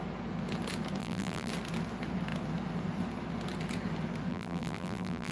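Sealed plastic filter packaging crinkling and crackling in scattered short clicks as it is cut and worked open, over a steady low hum.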